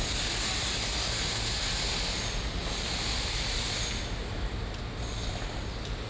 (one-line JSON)
{"title": "Shuangxi, New Taipei City - train station", "date": "2012-06-29 17:12:00", "latitude": "25.04", "longitude": "121.87", "altitude": "34", "timezone": "Asia/Taipei"}